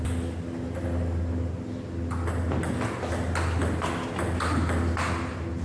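Table tennis ball being hit back and forth: a series of sharp clicks of the celluloid ball on bats and table, with a lull about a third of the way in before the clicks pick up again. A steady low hum runs underneath.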